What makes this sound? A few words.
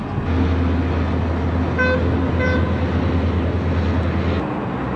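vehicle horn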